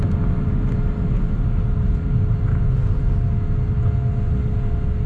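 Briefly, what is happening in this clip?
Boeing 787-9 cabin noise during the climb after takeoff: a steady, loud low rumble of jet engines and airflow heard from inside the cabin. A steady hum runs over the rumble, with a few faint ticks scattered through it.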